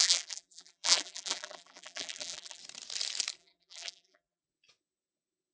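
A foil trading-card pack wrapper (2024 Panini Luminance Football hobby pack) being torn open and crinkled by hand, in loud ragged bursts of tearing and crumpling for about four seconds. A last short crinkle and a faint click follow before it goes quiet.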